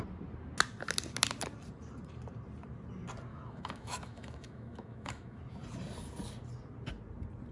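Takeout packaging being handled: sharp crinkles and clicks as the sealed lid is peeled off a plastic dipping-sauce cup, then scattered clicks and a soft rustle from the cardboard box and foil tray.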